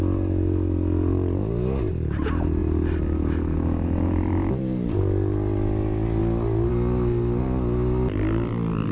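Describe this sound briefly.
Kayo 125cc dirt bike engine heard from on the bike, revving hard under way.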